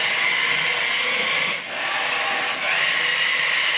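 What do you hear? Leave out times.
Maisto Tech RC McLaren P1 toy car driving over a hardwood floor: its small electric motor and gears whir, with its wheels rubbing on the wood.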